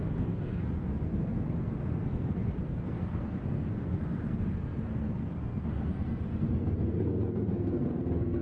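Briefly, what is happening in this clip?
Loud, steady low rumble of city street traffic, with faint voices of passersby.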